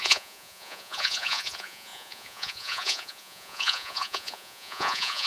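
Water sloshing and splashing as a riffled gold pan is dipped and swirled in a tub of water, in about five surges roughly a second apart: panning off the top layer of a fine gravel sample to leave the heavy material in the bottom of the pan.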